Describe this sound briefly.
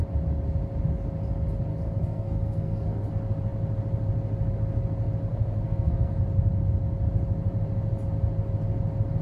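Cabin noise inside a New Flyer DE60LFR diesel-electric hybrid articulated bus under way.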